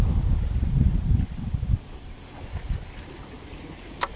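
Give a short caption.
Gusts of wind buffeting the camera microphone, loudest in two stretches, over a steady high buzz of insects from the mangroves. Three faint sharp ticks are heard along the way.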